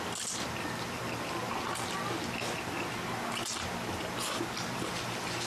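Two people slurping and chewing Samyang spicy instant noodles, with sharp slurps about half a second in and again around three and a half and four and a half seconds in, and quieter chewing between them.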